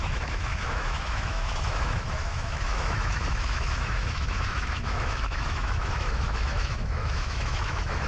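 Heavy wind noise on the microphone: a loud, steady rushing with a strong low rumble.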